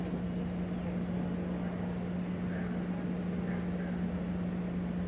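Steady hum of a Siemens SD-400 light rail car standing with its doors open, a constant low tone over an even rumble from its onboard equipment.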